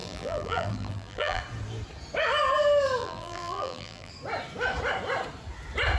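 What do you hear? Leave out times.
A dog barking.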